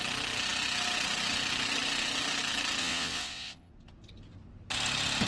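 Cordless impact wrench hammering on a cylinder head nut of the Mack Magnadyne six: one long run of about four seconds, a pause, then a short burst of about a second.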